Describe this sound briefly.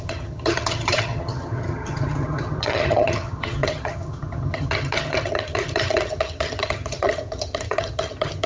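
A stirring stick mixing slime glue with baking soda in a plastic jar, clicking and scraping against the sides in quick irregular strokes, with a few louder knocks.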